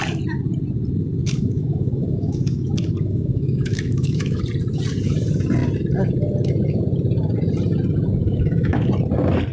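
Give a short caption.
Engine of a motorized outrigger boat (banca) running at speed.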